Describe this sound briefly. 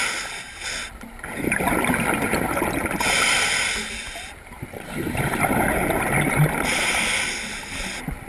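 Scuba diver breathing through a regulator underwater.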